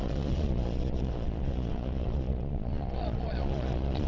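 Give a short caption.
Wind buffeting an action camera's microphone: loud, steady, low-pitched rushing noise from the airflow.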